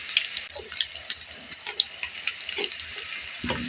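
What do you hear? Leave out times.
Sliced onions frying in hot oil in a metal pan: a steady sizzle with many small crackling pops.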